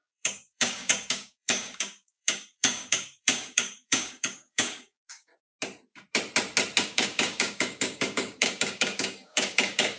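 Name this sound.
knocking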